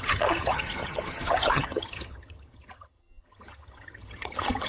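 Kayak paddle strokes splashing in choppy lake water, with a low wind rumble on the microphone. The sound fades out to silence a little past halfway and fades back in near the end.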